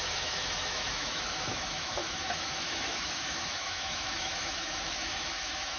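Steady hiss of food sizzling in a pot on a gas stove, with a couple of faint clicks a little over one and a half seconds in.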